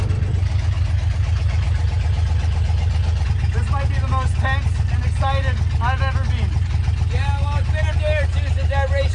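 Engine of a demolition derby truck running with a steady low drone, heard from inside the cab.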